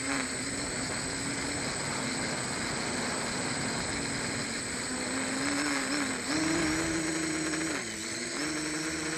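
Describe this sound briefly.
Homebuilt quadcopter's electric motors and propellers, heard from the camera on the craft, with a hiss of wind and vibration.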